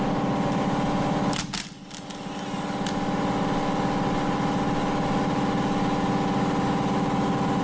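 Steady mechanical hum of a small motor running, made of a set of even tones. It cuts out briefly about two seconds in, then builds back up to the same steady level.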